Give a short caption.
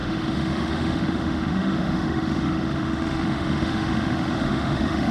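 Kubota DR6130SX six-row combine harvester cutting rice: its diesel engine and threshing machinery run as a steady drone with a steady hum, growing gradually louder as it approaches.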